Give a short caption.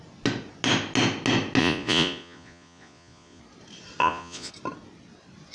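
Light hand-hammer blows on a blacksmith's anvil, forging a small copper snake.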